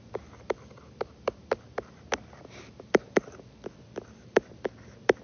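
Stylus tapping on an iPad's glass screen during handwriting: a string of sharp, irregular clicks, about two or three a second.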